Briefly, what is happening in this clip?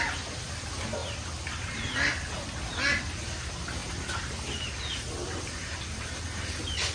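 A pen of pigs feeding at a concrete trough, with a few short, high animal calls over a steady low hum.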